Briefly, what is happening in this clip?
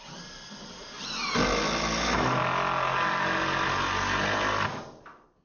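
DeWalt cordless impact driver driving a long fastener into a rim joist: the motor spins up.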